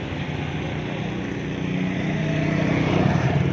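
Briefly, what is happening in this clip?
Motorcycle engine running along the road, with road and wind noise.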